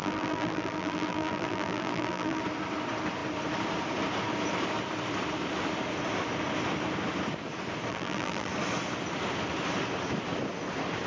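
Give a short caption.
Train crossing a high steel trestle bridge overhead, heard from beneath it.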